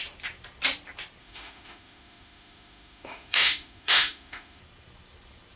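Click-type torque wrench breaking over at its 65 foot-pound setting as cylinder head bolts are tightened: a few lighter clicks near the start, then two loud sharp clicks about half a second apart past the midpoint, each marking a bolt reaching torque.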